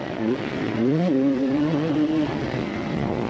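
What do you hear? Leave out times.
Honda CR250R two-stroke single-cylinder motocross engine revving hard, its pitch climbing and dropping as the throttle opens and shuts, heard close up from on board the bike.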